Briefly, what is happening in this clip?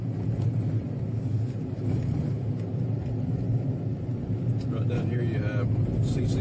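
Steady road and engine rumble of a car driving along, heard from inside the cabin.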